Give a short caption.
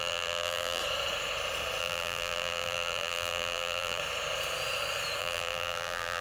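Electric gear motors of a Huina RC excavator whining steadily as the boom, arm and bucket move.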